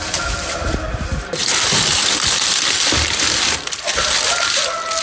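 Dry cotton stalks crackling and rustling as they are pushed by hand into the mouth of a clay tandoor, a dense run of small snaps and twig scrapes that grows louder about a second in.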